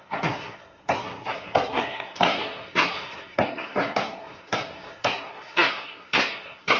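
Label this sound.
hammer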